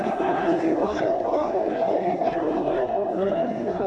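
Spectators' voices talking and calling out over one another, a steady babble of crowd chatter.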